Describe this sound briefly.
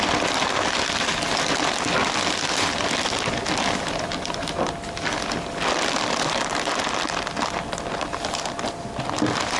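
Clear plastic bag crinkling and rustling as it is shaken and handled, tumbling a raven with salt inside to coat its outside for field preservation.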